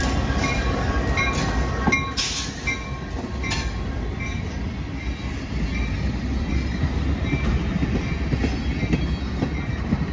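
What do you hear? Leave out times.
A train passing close by: steady rumble with wheels clicking over rail joints.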